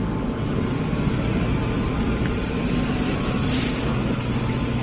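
Toyota Fortuner 4x4 SUV on the move, a steady engine and road rumble.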